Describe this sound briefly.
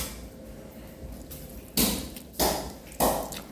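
Eating utensils clinking against bowls and plates during a meal.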